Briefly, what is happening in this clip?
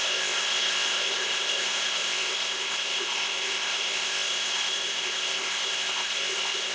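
Kenmore Elite Ovation stand mixer's motor running steadily, its beater creaming butter with sugar being added.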